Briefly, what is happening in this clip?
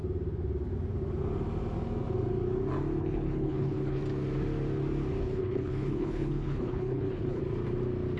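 Side-by-side UTV engine running steadily under way. Its drone holds nearly even, with small rises and dips in pitch, and a few light knocks sound over it.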